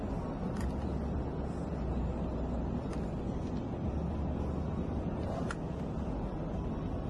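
Steady low rumble of road and wind noise from a car driving along.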